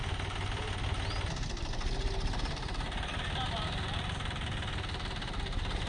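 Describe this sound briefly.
John Deere 5050E tractor's three-cylinder diesel engine running steadily.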